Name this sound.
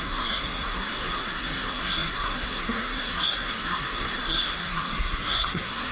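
animal call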